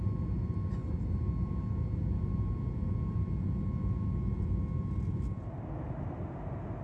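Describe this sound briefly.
Steady rumble of an airliner cabin in flight, jet engine and airflow noise, with a faint steady whine in the first part.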